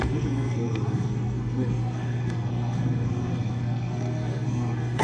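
A steady low hum with a faint murmur of voices, under small handling sounds of a pocket camera in its cardboard box: a light click just after the start and a sharper click with a brief high ring near the end.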